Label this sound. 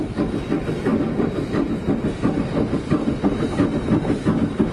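steam train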